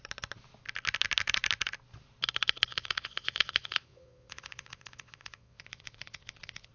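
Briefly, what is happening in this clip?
Fast typing on an OwLab Voice65 mechanical keyboard with lubed C³ Tangerine V2 linear switches, a polycarbonate plate and PBT keycaps.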